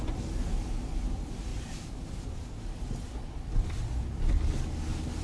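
Steady low rumble of engine and road noise heard from inside a vehicle's cabin while driving.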